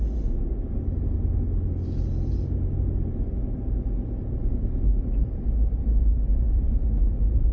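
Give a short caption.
A vehicle on the move: steady low engine and road rumble.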